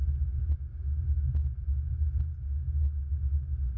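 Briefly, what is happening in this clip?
Deep, steady rumble of an Airbus A330-200 rolling along the runway after landing, heard inside the cockpit, with frequent light knocks.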